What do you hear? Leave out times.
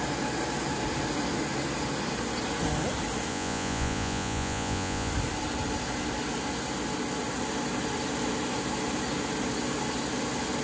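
Street-cleaning spray equipment hosing disinfectant onto the pavement: a steady machine noise with a hiss.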